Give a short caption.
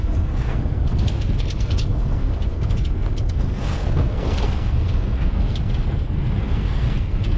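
Strong wind buffeting the microphone in a constant low rumble, with repeated short hissing rushes of water and spray around a small sailing dinghy driving through a fresh breeze.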